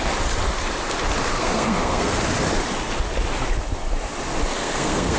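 Shallow surf washing and foaming up the beach around the feet, with wind buffeting the microphone in a low rumble.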